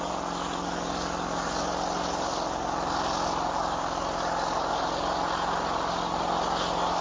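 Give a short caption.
A pulling truck's diesel engine runs at full throttle as it hauls a weight-transfer sled.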